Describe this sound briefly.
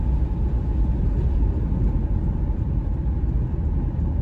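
Steady cabin noise of a 2021 Porsche Macan S cruising on a highway: an even low rumble of tyres on the road and the engine, heard inside the car.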